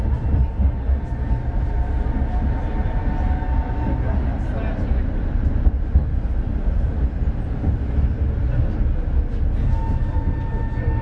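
Tram running along street track, heard from inside near the front: a steady low rumble, with a thin steady whine that comes in twice, in the first half and near the end.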